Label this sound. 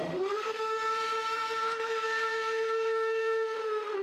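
steam whistle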